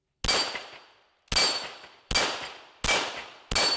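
Five pistol shots from a CZ vz.38 (Model 39) .380 ACP double-action-only handgun, fired at an uneven pace roughly a second apart or less. A high metallic ping rings after most shots as the bullets strike steel plate targets.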